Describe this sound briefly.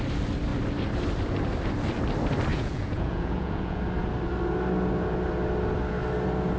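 Evinrude 200 HO two-stroke outboard running at high speed, pushing a RIB hull through the water, with wind buffeting the microphone and rushing spray. The sound changes abruptly several times.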